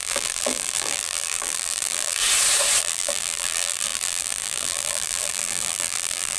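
Diced tomatoes, onion and garlic sizzling in hot margarine and butter in a cooking pot while being stirred with a spatula: a steady frying hiss with faint scrapes and ticks of the stirring.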